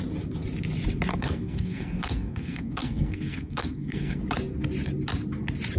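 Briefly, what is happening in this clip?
Foil booster-pack wrapper crinkling and tearing, with many small sharp clicks and snaps of trading cards being handled.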